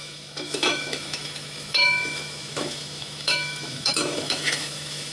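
A metal spoon stirring soft boiled ivy gourd pieces in a pressure cooker pot. The spoon clinks against the pot about four times, and each clink rings briefly; the loudest comes about one and a half seconds in. A faint steady hum runs underneath.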